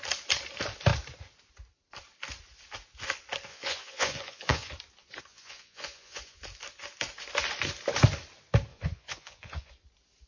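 Big firewood rounds, about 23 inches across, tumbling and bouncing down a steep slope through cut brush and branches: a run of crackling and clattering with several heavy thuds as rounds hit the ground, and a short lull before a last thud near the end.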